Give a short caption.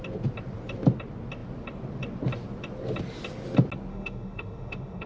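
Car-cabin sound of a Jeep Compass mild hybrid.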